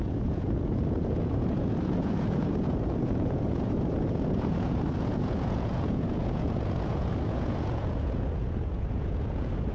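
A car driving at a steady pace: an even rumble of tyres and engine.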